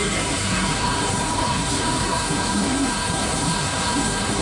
Radiotherapy session. Machinery and lasers.
South Yorkshire, UK, 14 May 2003